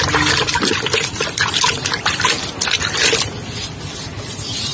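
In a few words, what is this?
water pouring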